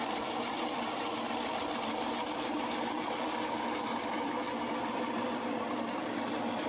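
Old cast-iron grain grinder, belt-driven by an electric motor, running steadily as it grinds dried corn kernels into meal.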